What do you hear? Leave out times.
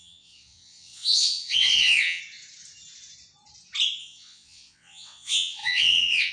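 Black-capped lory screaming.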